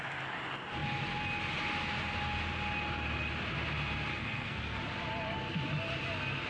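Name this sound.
car engine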